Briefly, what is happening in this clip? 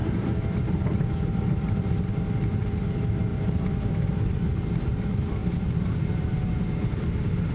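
Cabin noise inside a Boeing 777-200ER on its takeoff run and climb: a loud, steady deep rumble of engines and rushing air, with faint steady whining engine tones above it.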